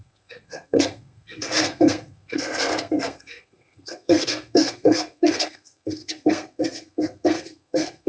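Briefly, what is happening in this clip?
Felt-tip marker scratching across paper as numbers and symbols are written, in quick, irregular strokes with short pauses between them. The strokes are faint.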